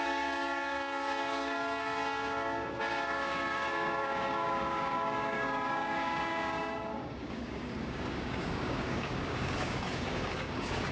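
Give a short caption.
Diesel locomotive's air horn sounding the grade-crossing signal: two long blasts, a short one and a final long one. After it, the passenger cars roll past with a steady rumble and wheel clatter.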